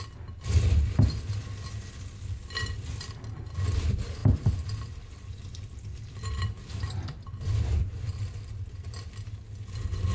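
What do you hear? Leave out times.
A single sharp clink.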